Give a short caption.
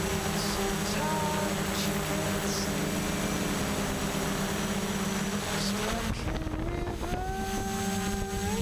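Electric motors and propellers of a multirotor drone, heard from the camera mounted on it: a steady whine of several tones over wind rush.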